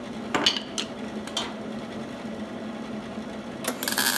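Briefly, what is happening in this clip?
A few hammer-on-dolly taps on sheet steel.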